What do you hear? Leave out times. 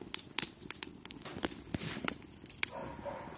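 Kiln-dried kindling burning hard in a metal ice-bucket fire pit: fire crackling with frequent irregular sharp pops and snaps, several much louder than the rest, over a low rush of flame.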